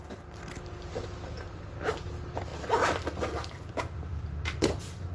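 Rustling and a few sharp clicks as a bag is handled and packed, over a steady low hum.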